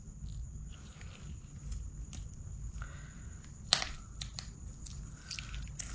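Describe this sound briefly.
Fingers tearing apart a whole curry-cooked chicken, pulling a leg off the carcass: soft wet squishing and tearing of the meat.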